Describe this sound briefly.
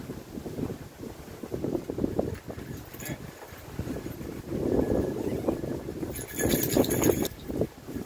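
Strong gusty wind buffeting the microphone, rising and falling in gusts.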